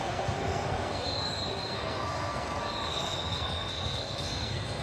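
Basketball game in a gym: steady crowd chatter and court noise, with several high drawn-out squeaks from sneakers on the hardwood floor.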